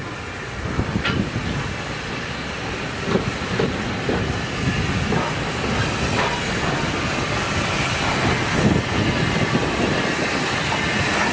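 NER T2 (LNER Q6) 0-8-0 steam locomotive No. 2238 running slowly along the platform, growing steadily louder as it approaches. It hisses steam, with irregular clanks and rail clicks from the wheels.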